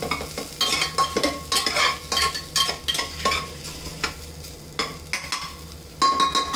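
Metal spatula stirring and scraping chopped onions frying in oil in a pressure cooker: irregular scraping strokes against the pot over a light sizzle, pausing for about a second near the end. The onions are being sautéed until brown.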